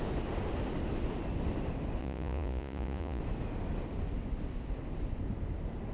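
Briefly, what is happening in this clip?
Motorcycle riding at a steady road speed, recorded on the bike: a steady low engine-and-road rumble mixed with wind rush over the microphone.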